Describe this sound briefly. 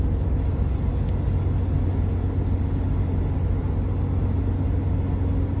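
Steady low hum of a car idling, heard from inside the cabin.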